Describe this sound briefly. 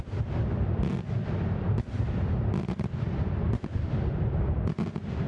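Daytime aerial fireworks.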